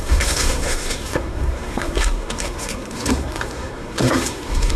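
Trading-card box and packs being handled and opened by hand: scattered light clicks, scrapes and rustles of cardboard, foil and cards, with one louder sharp knock about four seconds in.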